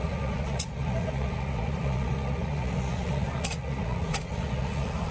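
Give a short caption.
Fire engine's diesel engine running steadily with a constant low hum. A few short sharp clicks sound over it.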